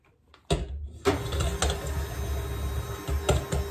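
Electric hand mixer with dough hooks starting up about a second in and running steadily at a constant pitch as it beats flour into sugar-and-yeast water for a bread batter, with a few sharp knocks.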